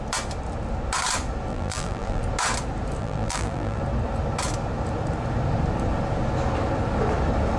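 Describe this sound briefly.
Screws and small parts from a dismantled cordless screwdriver being set down into plastic trays: a dozen or so sharp, separate clicks and clinks at uneven intervals, over a steady low hum that slowly grows louder.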